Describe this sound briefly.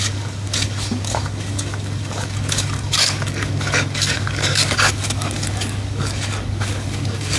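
Footsteps of a person and a puppy on stone paving.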